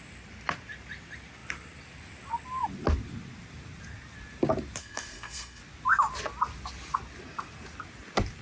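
Dough being handled and kneaded on a wooden board: scattered sharp knocks and thumps against the wood, the loudest about three seconds in. Short bird chirps sound in between.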